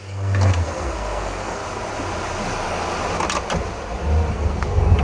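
Honda 90 outboard motor, a four-stroke, running as the boat gets under way, with the rush of wake water and wind. The engine hum comes up about a quarter second in and grows stronger near the end.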